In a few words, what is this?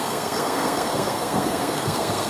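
bird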